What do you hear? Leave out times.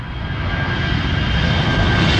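Jet engines of a Boeing 787-8 Dreamliner running at high power: a dense rush of noise with thin whining tones on top.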